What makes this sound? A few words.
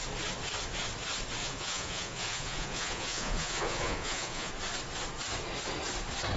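paintbrush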